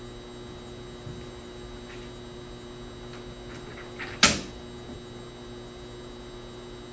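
Steady electrical hum of a quiet room, with a few faint taps and one sharp bang about four seconds in.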